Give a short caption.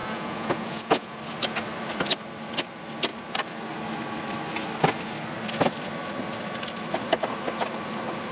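A kitchen knife chops on a plastic cutting board, making sharp, irregular knocks as vegetables are cut.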